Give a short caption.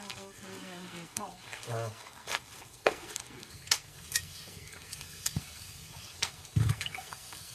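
Ears of corn going one by one into water in a large wok for boiling.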